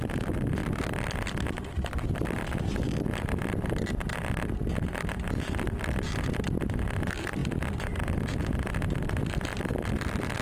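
Wind buffeting the microphone of a camera mounted on a moving fixed-gear bicycle, a steady rumble from the ride.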